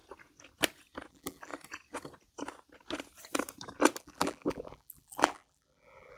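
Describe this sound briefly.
Close-miked mukbang eating of jjambbong noodles.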